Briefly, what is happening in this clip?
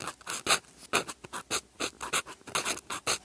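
Pen tip scratching across lined notebook paper while writing Korean handwriting: a quick, uneven run of short scratchy strokes and tiny taps, one per pen stroke.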